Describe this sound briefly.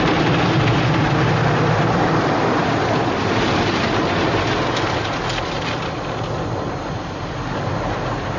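Automatic tunnel car wash heard from inside the car: water spray and suds pelting the windshield and body, with a low rumble underneath.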